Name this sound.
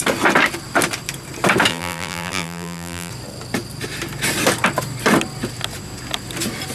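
cleaver chopping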